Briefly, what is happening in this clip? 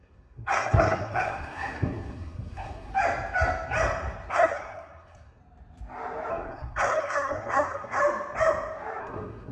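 Dogs barking in a shelter kennel room, in runs of quick barks separated by short pauses, echoing off the hard kennel walls and metal cages.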